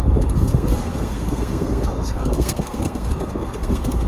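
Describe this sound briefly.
Cabin noise of a car driving on a highway: a steady low rumble of engine and tyre noise on the road.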